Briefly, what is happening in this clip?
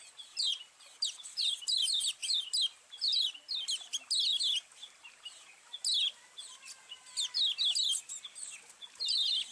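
A flock of kecial kuning (white-eyes) chattering as a colony: many high, quick chirps in rapid falling runs, overlapping almost without a break.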